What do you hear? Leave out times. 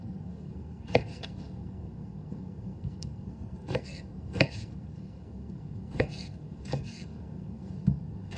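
Kitchen knife cutting tomatoes into cubes on a white plastic cutting board.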